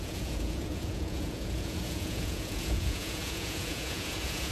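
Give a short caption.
Inside the cab of a camper van driving at motorway speed in heavy rain: a steady engine and road rumble with a low drone, under the hiss of tyre spray and rain on the windscreen.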